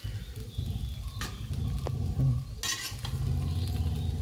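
A long metal spatula scraping and clinking against a steel pan as fried potato pieces are stirred and scooped up, with a few sharp knocks, the loudest about two and a half seconds in, over a low steady rumble.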